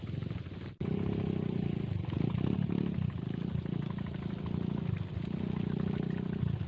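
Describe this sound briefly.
Wind buffeting the microphone.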